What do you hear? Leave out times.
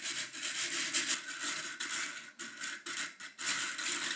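Plastic gear train of a ball-on-beam balancing machine driven by a small DC motor: gears whirring and rattling with many small clicks. The level keeps rising and falling as the motor corrects the beam's tilt.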